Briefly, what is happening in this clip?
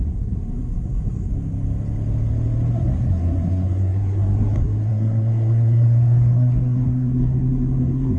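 1986 Pontiac Fiero GT's 2.8-litre V6 heard from inside the cabin while driving: a steady low drone with road rumble.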